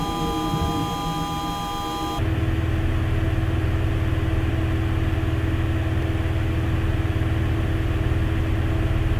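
Steady low hum and hiss of background noise. Several faint steady high tones sound over it for the first two and a half seconds and then cut off abruptly.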